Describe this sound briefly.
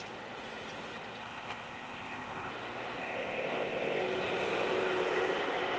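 Horse-drawn carriage pulled by a four-horse team rolling over grass.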